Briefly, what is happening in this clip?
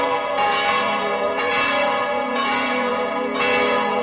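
Several church bells swinging in a steel bell frame, ringing together as a continuous peal, their strokes overlapping and each one ringing on into the next.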